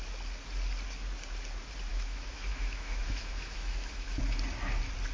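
Water rushing and splashing along the hull of a Hobie Mirage Outback kayak sailing at speed, with wind buffeting the microphone as a steady uneven rumble. A louder low buffet comes about four seconds in.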